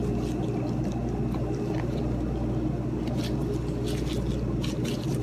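Soft bread dough squishing and clear plastic food-prep gloves crinkling as dough is pinched off and rolled into balls by hand, with scattered small crackles over a steady low hum.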